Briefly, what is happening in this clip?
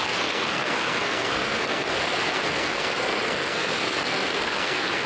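Steady rain falling on a tent, heard from inside it: an even hiss that does not let up.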